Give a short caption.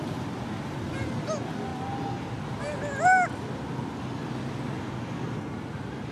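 Baby long-tailed macaque crying.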